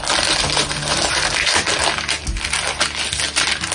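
Plastic mailing bag being cut open with scissors and handled, a continuous crinkling and crackling of thin plastic with a louder crinkle a little under two seconds in.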